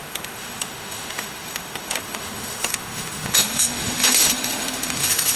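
Footsteps crunching through dry fallen leaves and litter, after a few scattered faint clicks. The crunching grows louder about three and a half seconds in.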